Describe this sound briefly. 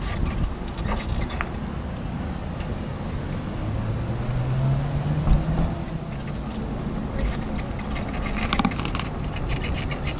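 Bicycle riding noise on brick pavers: a steady low rumble of wind on the microphone and tyres, with car traffic passing.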